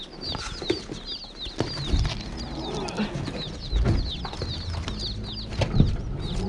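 Baby chicks peeping inside a cardboard shipping box: a continuous run of short, high, downward-sliding chirps, several a second. Knocks and rustles of the box being carried are mixed in, with a low rumble from about one and a half seconds in.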